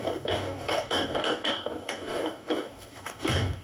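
Upper chamber of an Imusa electric Moka-pot espresso maker being unscrewed from its boiler by hand: a string of irregular light clicks and scrapes from the threads, with a somewhat louder knock about three seconds in.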